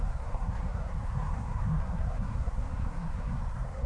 Moorlinse, Berlin Buch - near the pond, ambience
22:52 Moorlinse, Berlin Buch